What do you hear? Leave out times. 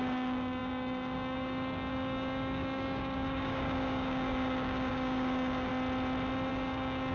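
The Mini Swift flying wing's motor and propeller, heard from its onboard camera, give a loud, steady whine in flight.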